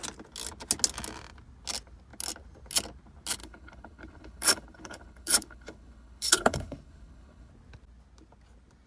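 Socket wrench with a 10 mm socket and extension clicking and clinking against metal as the bolts on a traction-control sensor module are undone. Sharp separate clicks come every half second to a second, stopping about seven seconds in.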